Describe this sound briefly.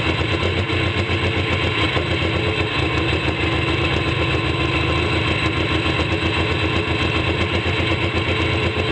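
Case IH Pro Stock pulling tractor's turbocharged diesel engine idling loudly with an even pulse, heard from the driver's seat.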